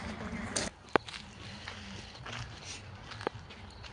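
Footsteps of someone walking along an outdoor path, under a low steady rumble, with two sharp clicks, one about a second in and another a little over two seconds later.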